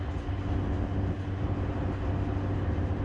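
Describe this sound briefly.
Mercedes-Benz Citaro bus's OM906hLA six-cylinder diesel engine running at a steady pitch while the bus drives along, heard from inside the passenger saloon.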